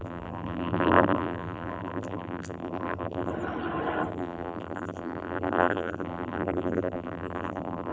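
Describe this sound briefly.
UH-60M Black Hawk helicopter flying past.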